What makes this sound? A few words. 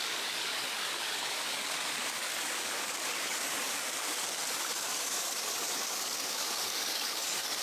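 stream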